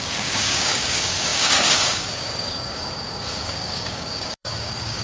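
A bundle of long grass thatch swishing and rustling as it is heaved onto a bamboo roof frame, a rush that swells and peaks about one and a half seconds in. A steady high insect buzz runs underneath, breaking off for a moment near the end.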